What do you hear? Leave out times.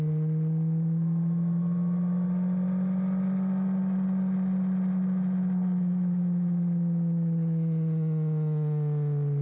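Sport motorcycle engine pulling hard at high revs on a twisting road, its pitch rising and falling with the throttle.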